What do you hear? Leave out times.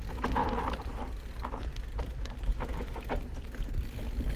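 Mountain bike ridden down a dirt trail: wind rushing over the microphone, tyres on the dirt, and frequent clatter from the bike as it rolls over bumps.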